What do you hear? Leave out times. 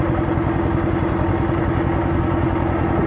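Two-wheel walking tractor's single-cylinder diesel engine running steadily with an even, rapid chugging while driving along the road.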